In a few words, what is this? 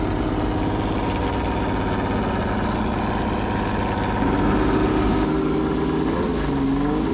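race car engine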